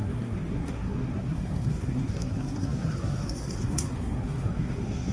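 Steady low background rumble, with faint rustling and a couple of light clicks as the paper backing is peeled off the laminate shield of a plastic ID wristband.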